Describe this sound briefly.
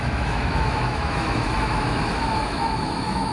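Bombardier Flexity Classic light-rail tram pulling into the platform and braking to a stop.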